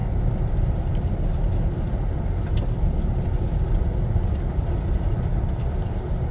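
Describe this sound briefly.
Steady, loud low rumble of vehicle engine and road noise, picked up by a dash camera microphone, with a few faint sharp clicks scattered through it.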